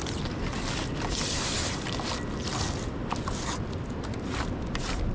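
A hand smearing wet grey paste across a large dimpled metal tray: many short, wet scraping and rubbing strokes, over a low rumble that swells near the end.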